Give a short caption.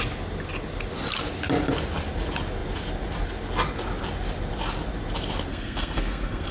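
Old thermal paste being wiped off a mini PC's processor with a tissue: soft rubbing and rustling.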